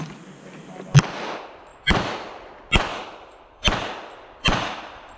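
Five pistol shots from a Sig Sauer 1911 MAX in .45 ACP, fired one-handed (strong hand only) at a steady pace a little under a second apart, each followed by a short echo.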